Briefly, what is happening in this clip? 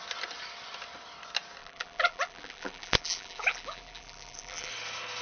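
Stainless steel cover and screen-frame rims of a rotary vibrating sieve being handled and seated against each other.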